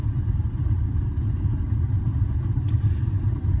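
Low, steady rumble of a car idling, heard from inside the cabin.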